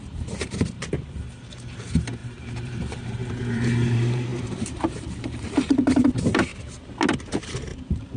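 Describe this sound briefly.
Rustling and crinkling of a reflective foil bubble-insulation sheet being handled and fitted against a van's side window, with scattered sharp clicks and taps.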